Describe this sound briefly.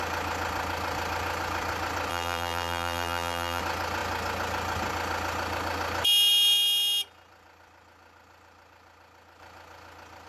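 Valtra M120 tractor's diesel engine idling steadily.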